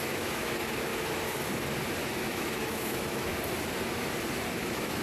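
Sawmill machinery running with a steady mechanical drone, from the log deck's chain conveyors and rollers feeding the breakdown saw line.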